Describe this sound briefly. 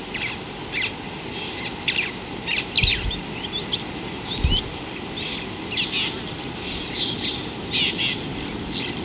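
Wild birds calling.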